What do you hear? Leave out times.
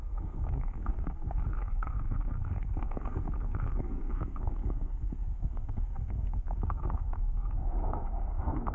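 Muffled low rumble and churning of river water heard through a camera held underwater, with a few faint knocks.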